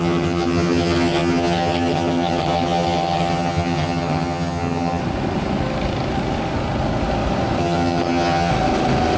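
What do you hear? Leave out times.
Go-kart engines running as several karts lap the track: a steady small-engine drone whose pitch wavers slightly.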